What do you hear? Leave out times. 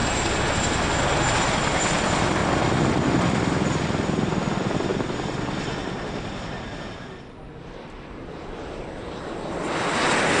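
CH-47 Chinook tandem-rotor helicopter flying slowly with an underslung load: a steady rotor beat under a high turbine whine.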